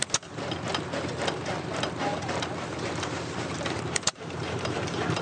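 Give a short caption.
Old stationary engine running steadily with a regular firing beat.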